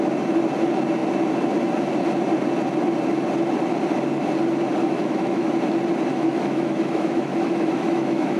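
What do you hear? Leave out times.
Steady airliner cabin noise inside a Boeing 767-300 in flight: the even rush of engines and airflow, with a steady low hum running under it.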